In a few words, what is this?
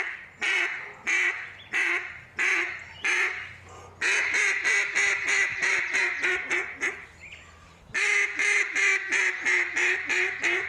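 duck call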